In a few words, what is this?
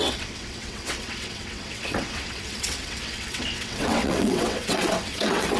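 stir-fry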